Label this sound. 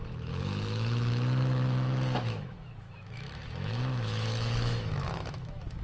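car engine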